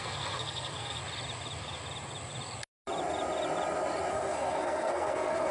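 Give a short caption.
Rural ambience of insects chirping: a rapid run of pulsing chirps over a steady high insect drone.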